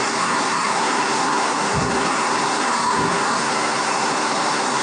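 Ecovacs Deebot 600 robot vacuum running in edge-cleaning mode, a steady whir from its suction fan and brushes, with two dull low thumps near the middle.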